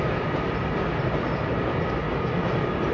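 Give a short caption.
Railway passenger coaches rolling across an iron arch bridge: a steady rumble and rattle of wheels running on the rails.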